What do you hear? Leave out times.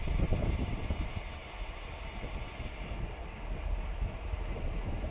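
Wind rushing over a bike-mounted camera's microphone at about 28 mph, with the rumble of the bicycle's tyres on the pavement.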